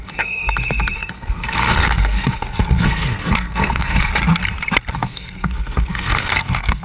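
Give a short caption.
Underwater sound through a camera housing, typical of a scuba diver's regulator breathing.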